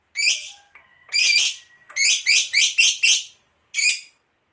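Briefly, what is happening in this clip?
Lovebird calling.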